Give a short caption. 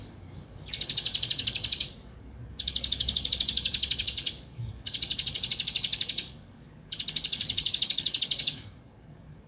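Plain prinia (ciblek sawah) singing.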